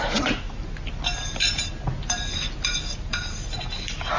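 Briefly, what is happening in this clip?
Chopsticks clicking and scraping against a ceramic plate while noodles and sauce are slurped and eaten from it, in short scattered clicks.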